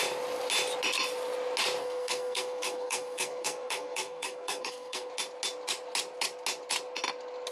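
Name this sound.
hammer on anvil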